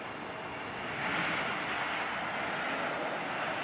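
Boeing 747-400F freighter's jet engines, a steady dense noise as the jet rolls down the runway just after touchdown, growing louder about a second in. The sound is dull and narrow, recorded on a VHS-C camcorder.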